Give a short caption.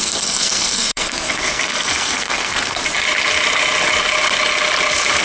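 Honey-glazed duck sizzling on a wire grill over charcoal as glaze is brushed on with a green stalk.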